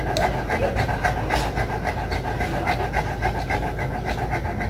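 St. Bernard panting in a quick, even rhythm while mounted during mating.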